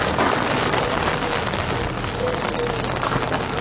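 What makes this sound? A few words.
outdoor ambience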